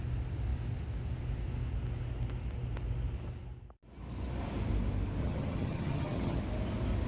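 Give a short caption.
Outdoor city ambience.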